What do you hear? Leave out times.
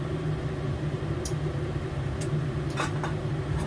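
A steady low rumble, with a few faint light clicks scattered through it, such as a spatula tapping a frying pan while a cream sauce is stirred.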